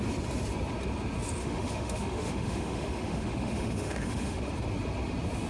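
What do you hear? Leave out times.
Steady low rumble of a car heard from inside the cabin.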